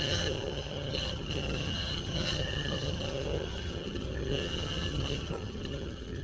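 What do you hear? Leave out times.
Kawasaki KDX250 two-stroke single-cylinder dirt bike engine running hard under way. The note rises and drops off several times as the throttle is opened and closed and gears are changed.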